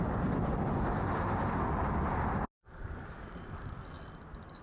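Steady road noise from traffic crossing a highway bridge, which cuts off abruptly about two and a half seconds in and gives way to a quieter steady rushing.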